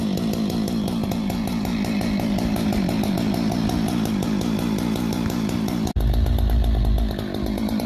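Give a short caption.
Husqvarna 575 chainsaw's two-stroke engine idling steadily through a modified, opened-up muffler, a rapid, even popping exhaust note.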